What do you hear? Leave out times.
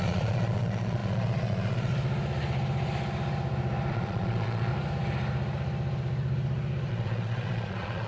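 Freight train's diesel locomotive running with a steady low engine drone and wheel-on-rail noise, fading gradually as the train moves away.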